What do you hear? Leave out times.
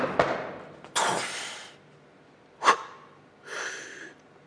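A 130 kg loaded Olympic barbell on bumper plates.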